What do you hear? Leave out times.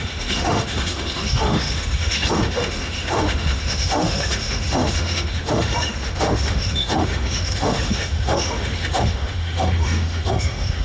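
Steam locomotive exhaust chuffing as the engine works a train.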